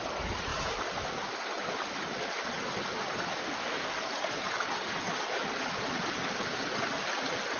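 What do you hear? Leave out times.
Steady running water, like a stream trickling, as a continuous even rush with a faint high steady tone above it.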